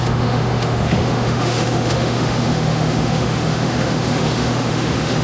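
Hot tub pump running with a steady low hum, with water trickling and churning; it begins abruptly just after the start.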